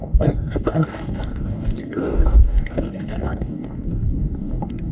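Water sloshing and trickling, with scattered sharp clicks and knocks of handling, and a low bump a little past two seconds in.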